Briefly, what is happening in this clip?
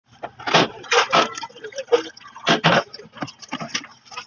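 A soapy scouring pad scrubbing a crane's painted steel by hand.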